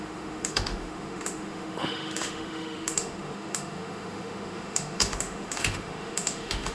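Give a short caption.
Computer keyboard keys and mouse buttons clicking in scattered single presses, over a steady low hum.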